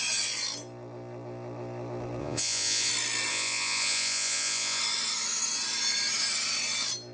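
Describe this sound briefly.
Chef's Choice 250 electric knife sharpener.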